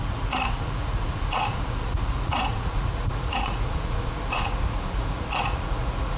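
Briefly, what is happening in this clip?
A clock ticking steadily and faintly, with a few soft low knocks now and then.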